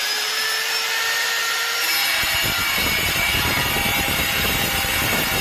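Angle grinder switched on, its whine rising as the motor spins up to speed, then cutting into a porcelain tile from about two seconds in, a steady loud grinding.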